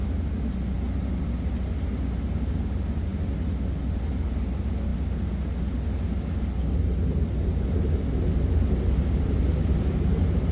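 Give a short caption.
Passenger ferry under way.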